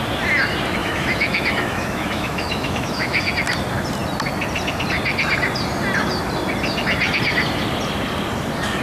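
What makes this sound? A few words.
animal calls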